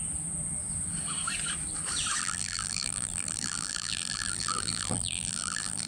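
Wild birds calling: a short falling call repeated several times, with quick twittering chirps through the middle, over a steady high-pitched hiss.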